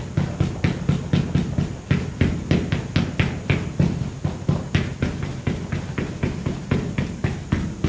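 A person making a rapid, even series of short, sharp percussive sounds, about four to five a second.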